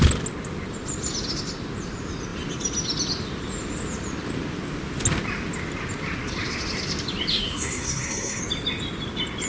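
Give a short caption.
Woodland birds calling and singing in short chirps and trills, over faint background hiss. A few sharp taps break in.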